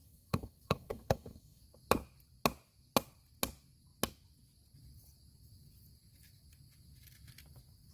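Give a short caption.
Cleaver chopping on a wooden chopping block.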